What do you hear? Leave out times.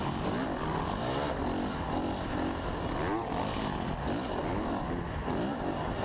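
Dirt bike engine heard close up from the rider's own motocross bike, revving up and down with throttle and gear changes through the whole stretch.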